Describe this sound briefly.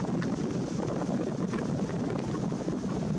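Wind buffeting the microphone: a loud, steady, rumbling rush.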